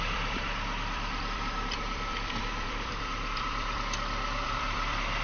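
The 1972 Nissan Caravan's 2200 cc diesel engine idling steadily, with a few faint clicks from the wooden under-bed cabinet being handled.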